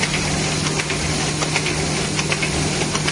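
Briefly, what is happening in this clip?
Semi-automatic paper bag making machine running steadily: a constant low hum under a continuous hiss and rapid mechanical clatter from its rollers and feed.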